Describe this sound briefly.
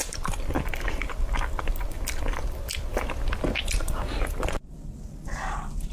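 Close-miked eating.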